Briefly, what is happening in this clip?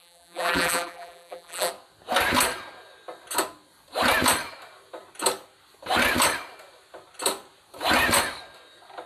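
New 200 cc small engine being pull-started on its recoil starter with the choke closed.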